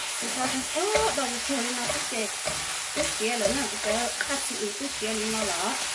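Food frying in a hot pan: a steady sizzle with a few sharp clicks, and voices talking quietly under it.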